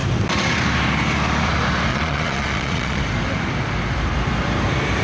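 Steady outdoor street background of traffic noise with a low engine hum. The background changes abruptly a little under half a second in.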